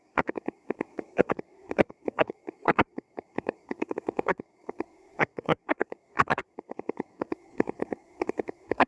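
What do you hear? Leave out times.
Electrical interference on a headset intercom line: a steady hum of several fixed tones with a thin high whine, broken by rapid, irregular crackling clicks.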